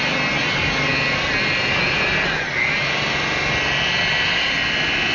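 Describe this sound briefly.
Electric polisher running steadily with a high whine, buffing the oxidized fibreglass of a sailboat cockpit.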